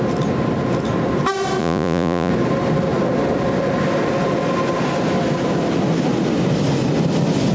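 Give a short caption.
Freight train passing.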